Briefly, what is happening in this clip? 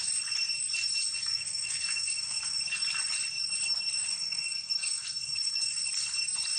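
A steady high-pitched ringing drone with overtones, under irregular light ticks and rustles.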